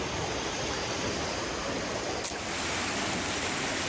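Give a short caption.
Steady rushing of a river flowing past.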